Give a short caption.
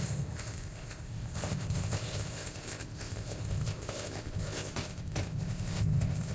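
Clear plastic packaging bags crinkling and rustling as they are handled, with a few sharp ticks where packages are set down on the desk.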